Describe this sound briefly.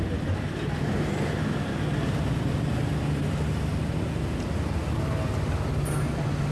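Steady street traffic noise, a vehicle engine running close by, with faint voices in the background.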